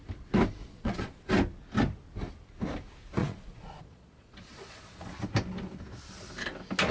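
Irregular knocks and clunks from hands and tools working on an RV refrigerator's doors and trim, with a stretch of rubbing about four and a half seconds in.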